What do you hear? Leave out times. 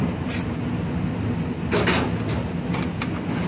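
Quarter-inch socket ratchet clicking in a few short, irregular bursts as it tightens the carburetor mounting nuts.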